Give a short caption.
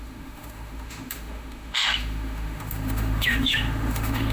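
Pet budgerigar chirping and squawking in many short calls, mixed with sharp clicks.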